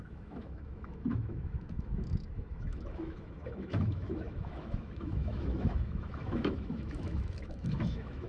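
Water slapping and lapping against the hull of a small boat at sea, with wind rumbling on the microphone and occasional soft knocks.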